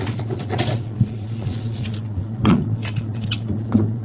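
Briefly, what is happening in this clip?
A knife cutting through pineapple rind on a cutting board, a run of crunches and clicks.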